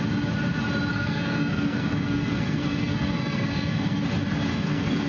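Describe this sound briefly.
Freight train of covered hopper cars rolling past: steady rumble of steel wheels on the rails, with a few thin steady whining tones over it.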